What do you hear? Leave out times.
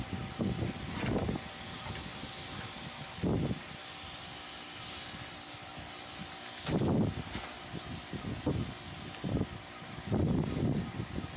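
Airless paint sprayer gun spraying paint onto siding.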